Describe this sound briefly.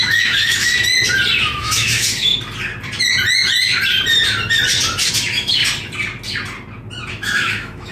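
A flock of pet budgerigars chattering together: a dense run of short, high chirps and warbles, with a few brief lulls.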